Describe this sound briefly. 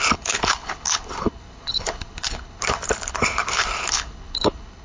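Vintage film cameras being operated.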